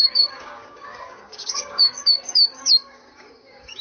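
Great tit singing: a few short high chirps at the start, then about two seconds in a quick run of clear two-note phrases alternating high and low, and two more brief notes near the end.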